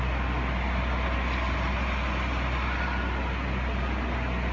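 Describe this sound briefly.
Steady low hum with an even hiss above it, unchanging throughout: room background noise with no speech.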